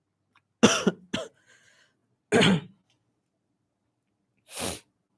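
A man coughing: a pair of short coughs about half a second in, another about two and a half seconds in, and a last one near the end.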